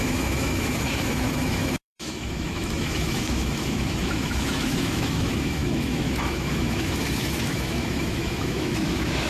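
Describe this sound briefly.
Diced vegetables deep-frying in a large wok of hot oil: a steady, dense sizzle over a low rumble.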